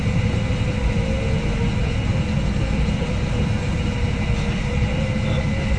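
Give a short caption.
Boat engine running steadily under way with a low rumble and a wavering hum.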